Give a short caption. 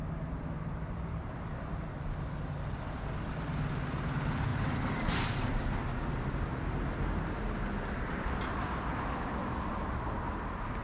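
Heavy traffic on a multi-lane city boulevard, a steady rumble of engines and tyres.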